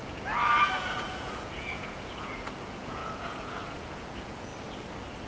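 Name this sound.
animal call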